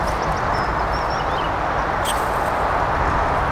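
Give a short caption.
Steady rushing outdoor background noise.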